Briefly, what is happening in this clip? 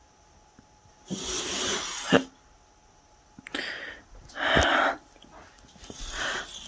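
A person's breathing heard close to the phone, in several short breathy bursts.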